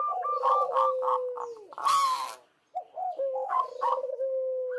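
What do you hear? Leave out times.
Zebra dove (local Indonesian perkutut) calling: repeated phrases of fast, stuttering short notes alternating with lower, falling coos.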